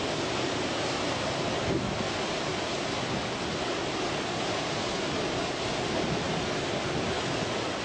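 Storm-force wind and driving rain make a loud, steady rushing noise, with gusts buffeting the microphone.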